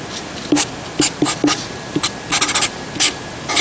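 Sharpie permanent marker writing on paper: a series of short, separate pen strokes as letters are drawn.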